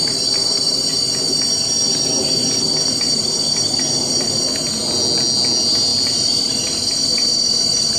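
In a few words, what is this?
insects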